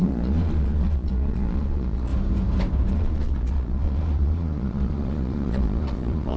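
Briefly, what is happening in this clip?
Diesel engine and hydraulics of a John Deere log loader running steadily, heard from inside the cab while it works the grapple.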